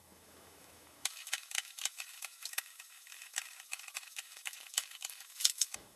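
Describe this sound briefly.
Hex-bit screwdriver working the screws of steel scope rings on a rifle's Picatinny rail.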